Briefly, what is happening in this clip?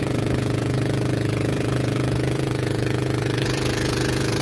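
Engine of a motorized outrigger boat running steadily at towing speed, a constant low drone with a slight clatter.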